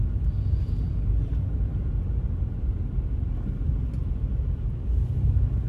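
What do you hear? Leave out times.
Steady low rumble of a car's engine and road noise heard from inside the cabin as it creeps along in traffic.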